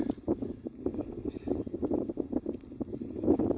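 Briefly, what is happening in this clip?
A few short, sharp exhalations from a man working out.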